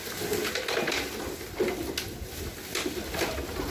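A child's scooter rolling over brick paving, its small wheels giving a run of uneven sharp clicks and knocks.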